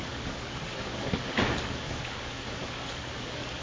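Audience applauding: a steady wash of clapping, with a few louder claps or shouts standing out about one and a half seconds in.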